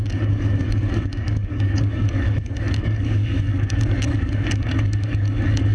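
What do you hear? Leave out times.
Steady low wind rumble on the microphone of a camera riding on a racing bicycle at speed, with road and tyre noise and scattered small clicks.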